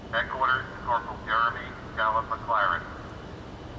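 A man's voice over a police radio, thin and narrow-band, repeating a dispatcher's 'Headquarters to' call to a fallen officer in the last-call roll, with a steady low background hiss.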